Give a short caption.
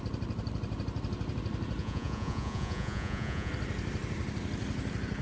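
Small garden-tractor engines running steadily as the tractors drive along, a continuous low engine drone.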